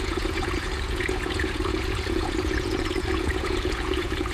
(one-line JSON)
{"title": "ratingen, scharzbachtal, feld, kleiner wasserlauf", "description": "kleiner wasserlauf, gluckernd, teils wieder im waldboden verschwindend, an weitem feld und waldrand, morgens\n- soundmap nrw\nproject: social ambiences/ listen to the people - in & outdoor nearfield recordings", "latitude": "51.28", "longitude": "6.89", "altitude": "97", "timezone": "GMT+1"}